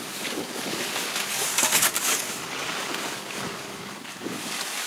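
Rustling and crinkling of plastic bags and bubble wrap being rummaged through in a dumpster, mixed with the microphone rubbing against clothing, at its harshest a little over one and a half seconds in.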